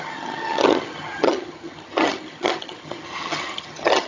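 Close-up chewing of crunchy food, an open-mouthed mukbang-style chew with about five loud, sharp crunches at irregular intervals of roughly half a second to a second and a half, and softer mouth clicks between them.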